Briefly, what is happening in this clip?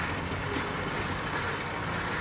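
Shantui SD22 crawler bulldozer running as it pushes snow and wood debris: a steady diesel drone with its steel tracks clanking and rattling.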